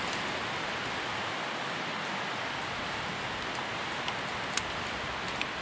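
Steady rain: an even hiss, with three sharp ticks of drops near the end, the middle one the loudest.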